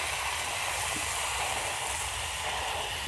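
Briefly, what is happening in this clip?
Hot aluminum casting quenched in a bucket of water.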